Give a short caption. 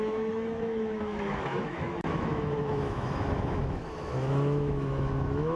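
Two-stroke snowmobile engine running under throttle across snow.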